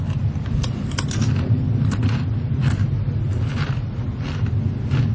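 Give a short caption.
A person eating crunchy snack chips.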